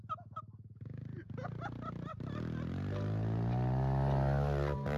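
Dirt bike engine running, then climbing steadily in pitch as it accelerates. Near the end the pitch drops and rises again quickly.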